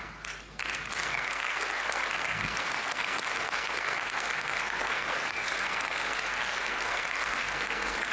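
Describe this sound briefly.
Audience applause: a few scattered claps.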